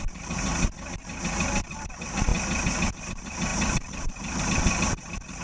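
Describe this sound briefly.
A moored wooden fishing boat's inboard engine idling, running with a steady, regular pulsing beat.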